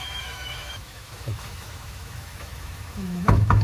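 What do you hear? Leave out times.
Chicken pieces sizzling in an aluminium pan as they are stirred with a wooden spoon.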